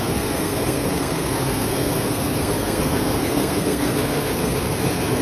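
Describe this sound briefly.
Steady, loud din of many weather-strip production machines running together, a dense mechanical hum with no single beat standing out.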